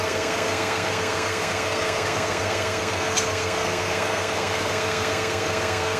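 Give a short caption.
Steady hum and whir of running machinery, even throughout.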